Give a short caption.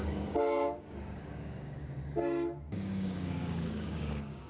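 Semi-trucks driving past one after another, their diesel engines rumbling.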